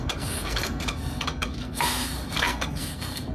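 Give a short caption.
Harley-Davidson Shovelhead chopper being kick-started without catching: two spells of rapid metallic clanks and rattles from the kick-start mechanism.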